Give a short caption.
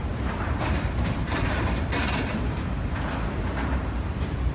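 Cars driving across a ferry's steel loading ramp, their tyres clanking over the ramp plates in a string of sharp clunks. A steady low rumble runs underneath.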